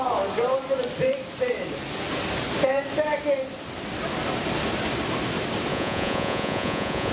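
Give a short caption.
Steady rush of pumped water jetting up a FlowRider barrel-wave machine's ride surface.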